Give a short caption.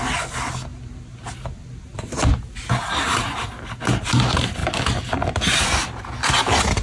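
Toy packaging being handled and opened by hand: rustling and tearing.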